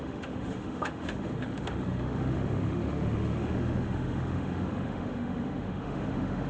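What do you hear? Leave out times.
Car engine and tyre noise heard from inside the cabin while driving, a steady low rumble.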